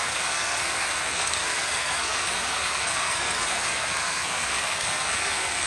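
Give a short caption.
Steady rain falling, an even, continuous hiss.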